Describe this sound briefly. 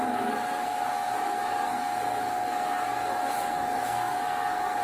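A steady high-pitched electrical whine at one unchanging pitch and level.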